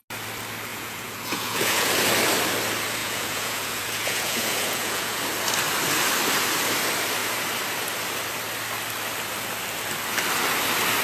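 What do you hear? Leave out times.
Small, closely spaced Gulf of Mexico waves breaking and washing up the sand at the water's edge.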